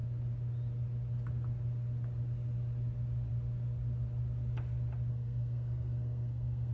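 A steady low mechanical hum with a light hiss under it, and a few faint clicks.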